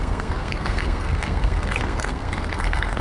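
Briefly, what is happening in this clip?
Outdoor city street ambience heard while walking: a steady low rumble of traffic under many small scattered clicks and taps from footsteps.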